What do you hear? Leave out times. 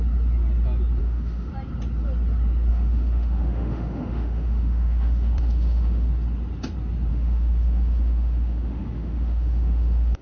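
Hankyu commuter train.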